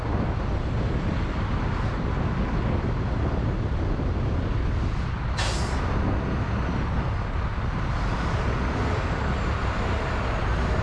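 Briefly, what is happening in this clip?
Diesel engines of a salt-spreader dump truck and a wheel loader running steadily as the truck moves into place and the loader comes up to load it with salt.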